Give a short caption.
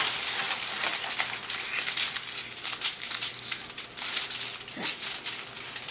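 Aluminium foil crinkling and crackling as a sheet is pressed down and crimped around the rim of a disposable foil baking pan, in a continuous run of fine crackles.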